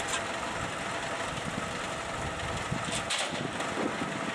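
An engine idling steadily, with one short sharp knock a little over three seconds in.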